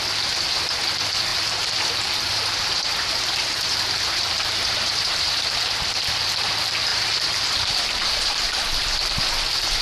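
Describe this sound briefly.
Heavy tropical downpour: a steady, dense hiss of rain on the ground and on standing water, with many close drop hits.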